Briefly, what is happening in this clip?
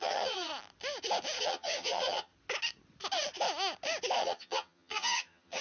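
Baby laughing in repeated bursts of giggles, with short breaks in between and pitch swooping up and down.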